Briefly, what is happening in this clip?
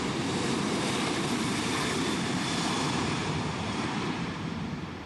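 Boeing 737-700's two CFM56 turbofans spooling up to takeoff thrust.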